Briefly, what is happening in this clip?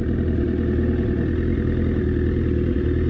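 Motorcycle engine running under way, heard from the bike itself.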